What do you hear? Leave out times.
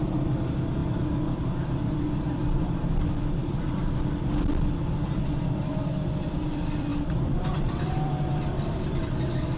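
Mercedes-Benz Citaro city bus's rear-mounted diesel engine idling with a steady, loud low drone.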